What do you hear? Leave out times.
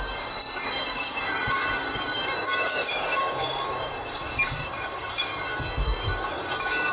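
Several high, steady ringing tones held and overlapping, with scattered low thumps underneath.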